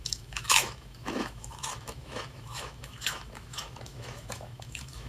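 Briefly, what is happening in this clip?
Crunching bites and chewing of Sun Chips.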